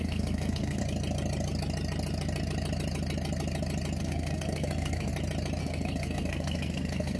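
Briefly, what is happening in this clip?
Ford 8N tractor's four-cylinder flathead gas engine idling steadily, freshly started.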